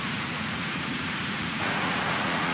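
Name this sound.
gas leak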